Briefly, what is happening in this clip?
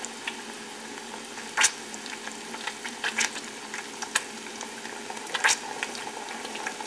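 Batter-coated kheer balls (pitha) deep-frying in a saucepan of hot oil.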